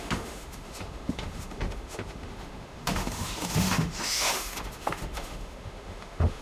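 Knocks and scraping as someone opens the door of a small wooden cabin and steps in, handling the boards: a few sharp knocks, a scraping rustle of over a second about halfway through, and a heavy thump near the end.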